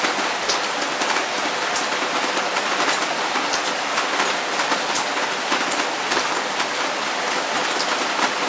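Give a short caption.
Heavy rain falling steadily: a dense, even hiss with many sharp ticks of single drops striking close by.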